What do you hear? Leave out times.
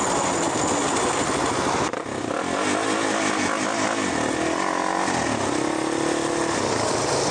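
ATV (quad bike) engine being ridden hard, its pitch rising and falling over and over as the throttle is opened and shut through the gears.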